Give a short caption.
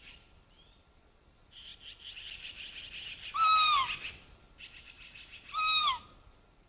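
Cougars chirping.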